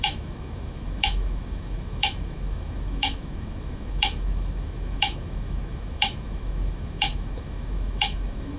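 Short ticks from an audio/video sync test, one every second, nine in all, played through Ugreen HiTune T3 wireless earbuds. The offset between each tick and the flash on screen shows the earbuds' Bluetooth latency, which is small.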